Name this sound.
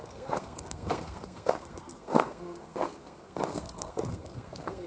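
footsteps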